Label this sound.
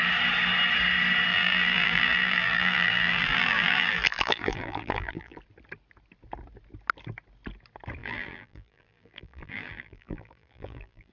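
water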